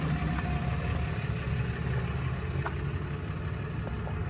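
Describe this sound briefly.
6.7-litre Cummins inline-six turbodiesel in a Dodge Ram 5500 idling steadily.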